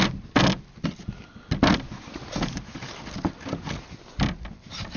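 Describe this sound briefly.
Large kitchen knife cutting through a calf's tail on a wooden cutting board: several irregular knocks of the blade against the board, with scraping and handling of the meat in between.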